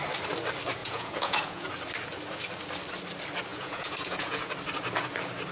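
Two dogs, a Dalmatian and a Boxer, panting, with scattered light clicks.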